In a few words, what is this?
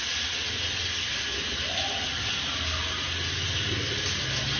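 water tap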